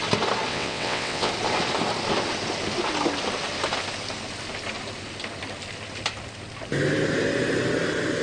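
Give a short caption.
Dump truck diesel engines running with a steady hum while rock and gravel slide out of a tipped bed, clattering and crackling down the bank into the water.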